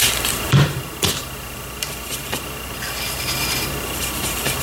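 A short hiss from a hand-pump spray bottle misting water onto a watercolour palette at the very start, followed by a sharp knock and a lighter click under a second in. Then only faint handling sounds.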